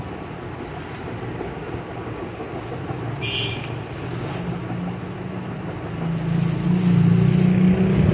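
Handling noise from the phone recording the scene. There is a brief scrape with a short squeak about three and a half seconds in. Near the end comes louder cloth rubbing over the microphone, the loudest part. A steady low hum runs underneath.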